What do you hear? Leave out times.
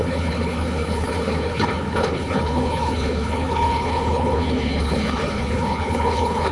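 Diesel engines of hydraulic excavators running steadily as they dig soil, a low, continuous drone with brief higher tones coming and going.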